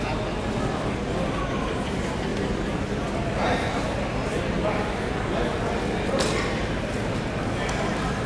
South Ferry Plaza, Whitehall St, New York, NY, USA - Staten Island Ferry Terminal, Lower Manhattan
Waiting area of the Staten Island Ferry Terminal.
14 April 2018, 09:30